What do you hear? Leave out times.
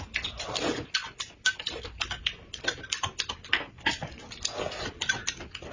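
Close-miked eating: hot and sour noodles slurped and chewed, and a cob of black corn bitten and chewed, in a dense, irregular run of slurps and chewing noises.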